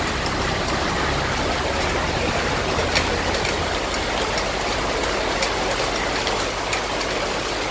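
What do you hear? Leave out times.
Heavy rain pouring down, with a steady hiss of drops and muddy runoff rushing over the street and pavement.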